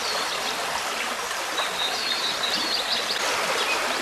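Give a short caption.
Shallow forest stream running steadily over its bed, a constant trickling, with a few faint high chirps now and then.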